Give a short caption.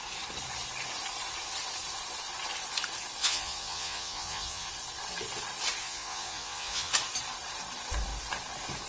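Khvorost dough rosette deep-frying in hot oil in a small steel saucepan: a steady sizzle.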